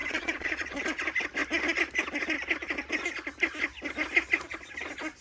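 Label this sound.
poultry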